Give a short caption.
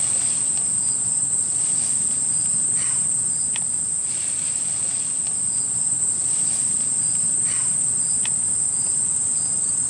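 Outdoor insect chorus of crickets: a steady, unbroken high-pitched trill.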